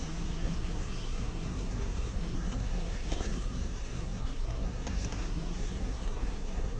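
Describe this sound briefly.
Four-wheel-drive vehicle driving through a shallow flooded creek bed, heard from inside the cab: the steady run of the engine under the noise of tyres churning and splashing through water.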